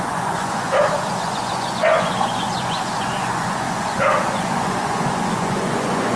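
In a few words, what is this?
dog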